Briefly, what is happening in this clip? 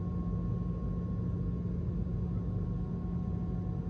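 Cabin noise of a Boeing 717-200 on approach, heard from a seat beside its rear-mounted Rolls-Royce BR715 turbofan.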